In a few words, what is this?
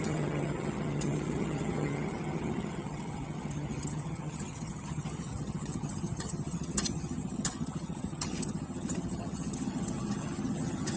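traffic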